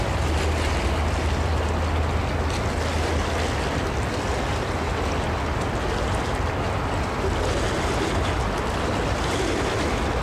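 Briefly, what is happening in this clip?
Small waves washing on a pebble beach.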